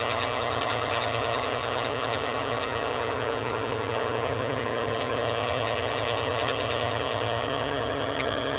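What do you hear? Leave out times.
Small electric motor running steadily with an even hum and whir, driving the magnetic drive under a model canal that pulls magnet-fitted model boats along.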